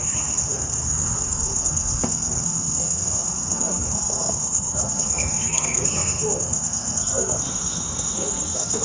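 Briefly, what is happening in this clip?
Steady high-pitched chorus of insects.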